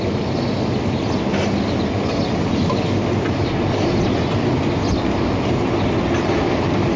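Steady, unbroken rumble of city street and construction-site noise, with a faint low hum and a few faint ticks.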